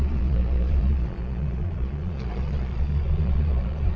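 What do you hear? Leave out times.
Low, steady rumble of outdoor city background noise.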